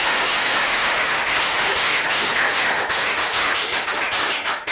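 Audience applauding, with one pair of hands clapping close by; the clapping thins out near the end.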